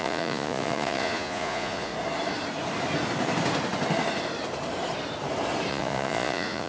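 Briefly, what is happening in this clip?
Double-stack intermodal freight train rolling past: steady wheel and rail noise with rhythmic clicking over the rail joints and a steady ringing tone from the wheels.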